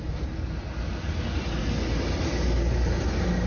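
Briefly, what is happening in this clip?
Car driving, heard from inside the cabin: a steady low engine and road rumble.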